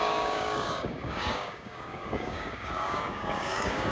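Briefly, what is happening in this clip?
A car doing a burnout: its engine is revved hard again and again, the pitch rising and falling, while the rear tyres spin on the pavement.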